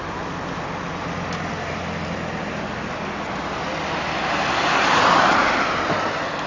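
Engine hum and road noise of a moving taxi heard from inside the car, with a passing vehicle's noise swelling to a peak about four and a half seconds in and fading away.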